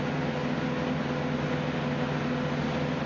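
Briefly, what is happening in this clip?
Tractor engine running steadily close by, powering a turf-planing machine.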